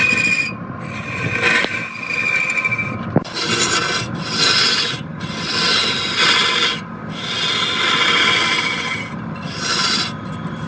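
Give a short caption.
A rag pressed by hand against a large log spinning on a wood lathe, making a rough rasping rub.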